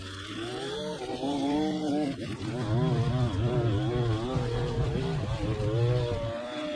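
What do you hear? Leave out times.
String trimmer running.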